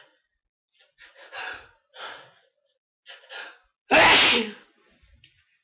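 A person's breath catching in several short, sharp gasps, the hitches of a building sneeze, then one loud sneeze about four seconds in, followed by a few faint breaths.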